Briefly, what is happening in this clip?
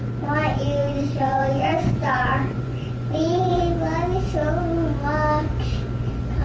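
A young girl singing to herself in short phrases, the tune rising and falling.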